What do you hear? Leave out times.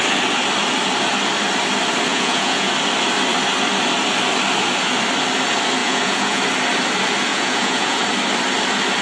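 Gas blowtorch flame burning with a loud, steady rushing noise as it heats the sculpture for a hot copper nitrate patina; the tone shifts slightly a few times.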